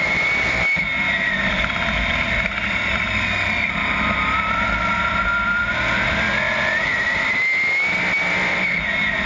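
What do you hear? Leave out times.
410 sprint car's V8 engine heard on board at racing speed.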